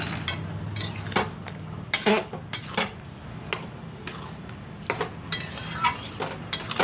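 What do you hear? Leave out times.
Metal spatula stirring a thick vegetable curry in a metal kadai, clinking and scraping against the pan at irregular intervals.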